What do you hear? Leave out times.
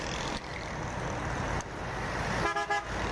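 Motorcycle engine running steadily while riding through busy city traffic.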